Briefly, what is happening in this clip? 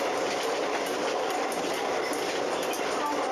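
Running sound of a Konan Railway 7000 series electric car (ex-Tokyu 7000, Hitachi electrical equipment) at steady speed, heard inside the car, with the wheels clicking over rail joints now and then.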